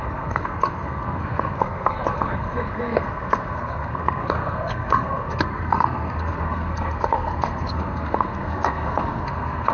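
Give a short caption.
Pickleball paddles hitting the hard plastic ball: sharp pops coming in irregular runs, some loud and close, others fainter from nearby courts.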